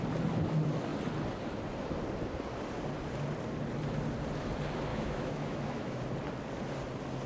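Wind on the microphone and the rush of surf and a boat's spray, with the low steady drone of a center-console's five outboard motors running at speed.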